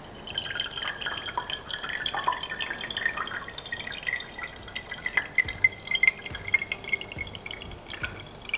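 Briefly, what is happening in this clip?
AeroPress Go plunger pressed slowly down, pushing cold-brewed coffee through the paper filter into a mug: dripping with a thin high wavering whine and small ticks as it goes down.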